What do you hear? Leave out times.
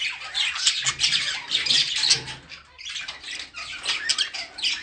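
A group of budgerigars chattering: a dense, continuous stream of short calls, dipping only briefly now and then.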